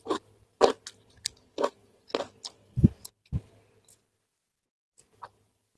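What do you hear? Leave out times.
Mouth chewing crunchy raw vegetables (lalapan, such as green leunca berries) close to the microphone.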